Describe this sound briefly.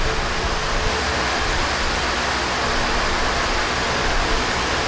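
Steady rushing noise, like moving air, that swells and eases a little in level.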